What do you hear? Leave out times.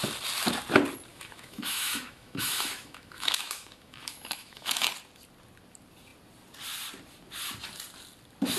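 Plastic bubble wrap crinkling in irregular bursts as packaging is handled.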